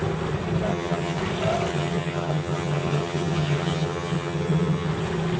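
A fishing boat's engine running with a steady low drone, with wind and water noise around it.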